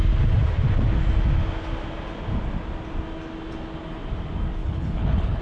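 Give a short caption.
Low, uneven rumble of outdoor noise.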